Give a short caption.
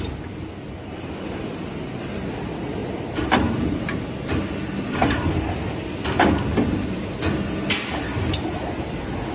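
CNC tube-punching machine running with a steady mechanical hum, while sharp metal clanks ring out irregularly, about ten in all, as a rectangular steel tube is pushed into its punching die.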